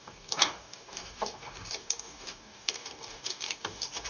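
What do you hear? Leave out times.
Irregular small metallic clicks and ticks as a nut is turned by hand up a threaded rod against the underside of a wooden router jig.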